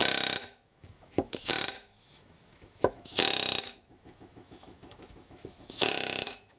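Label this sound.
rivet gun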